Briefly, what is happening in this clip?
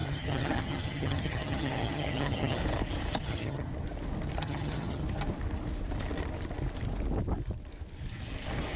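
Wind rushing over the microphone while a Scott Spark cross-country mountain bike rolls fast down a dry dirt singletrack, with tyre rumble and frame and drivetrain rattle over roots and bumps. The noise is steady.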